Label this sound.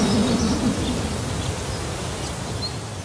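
ambient noise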